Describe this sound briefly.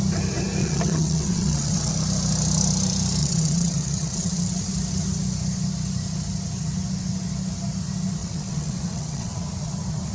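A motor running steadily, making a low even hum.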